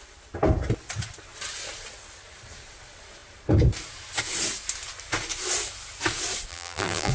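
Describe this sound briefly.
Rubbing, scuffing and scattered knocks and thumps of someone pulling off boots and moving about inside a camper van, with a few sharp clicks of rocker switches later on.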